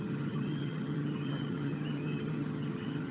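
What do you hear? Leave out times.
Osprey calling.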